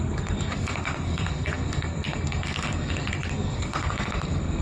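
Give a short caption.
Keychron Q1 mechanical keyboard being typed on continuously: lubed Jwick Black linear switches on the stock steel plate with GeekArk keycaps, the case dampened with foam and polyfill and tape-modded. A quick, irregular stream of keystroke clacks with the occasional louder stroke.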